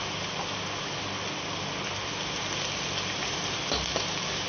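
Chopped onions and green chillies sizzling steadily in hot oil in a kadhai as they are lightly sautéed, with a few spatula scrapes against the pan near the end as they are stirred.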